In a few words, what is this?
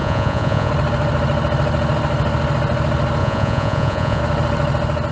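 tractor engine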